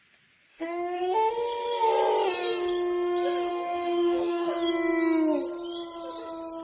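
Several long, overlapping howls start suddenly about half a second in, each held on a steady pitch and sliding down at its end.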